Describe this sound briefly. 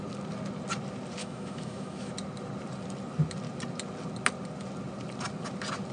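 Metal tongs and a stirring utensil clicking, knocking and scraping against a pan as noodles are tossed and stirred in simmering sauce, over a steady low hum.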